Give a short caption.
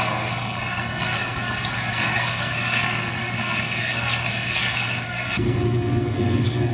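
Case IH 2166 Axial-Flow combine working under load while harvesting corn: its diesel engine, threshing rotor and corn header make a steady, loud mechanical drone with a strong low hum.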